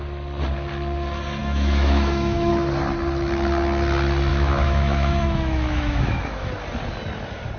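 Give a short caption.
Electric SAB Goblin 700 RC helicopter with its main and tail rotors whirring in a steady tone that gets loudest as it comes in close.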